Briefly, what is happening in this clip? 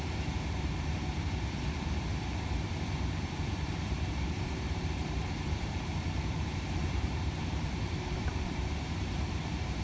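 Cab interior of a Volvo FH 500 truck at motorway cruising speed: the steady low drone of its 13-litre six-cylinder diesel engine mixed with tyre and road noise.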